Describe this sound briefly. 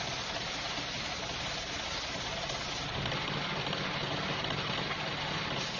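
Homemade circular saw table cutting coconut-palm wood over the steady drone of its driving engine.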